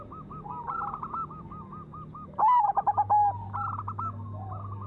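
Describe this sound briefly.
Silver zebra dove (perkutut) cooing.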